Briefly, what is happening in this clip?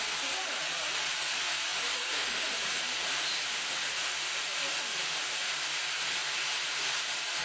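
Steady, even hiss from a friction stir welding machine as its spinning tool travels along the seam in an aluminium plate.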